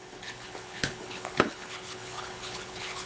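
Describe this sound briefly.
A spoon stirring hushpuppy batter of cornmeal mix, flour, onion, egg and milk in a metal mixing bowl: many small clicks and scrapes of the spoon on the metal.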